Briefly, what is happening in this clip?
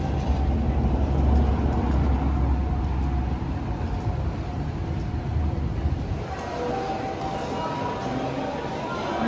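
Road traffic on a city street: cars passing one after another, engine and tyre noise swelling and fading as each goes by.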